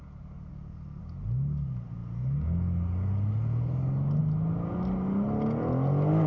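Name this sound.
car engine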